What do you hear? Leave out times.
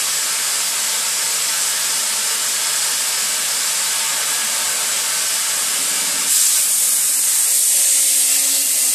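Oxy-fuel cutting torch on a CNC table hissing steadily.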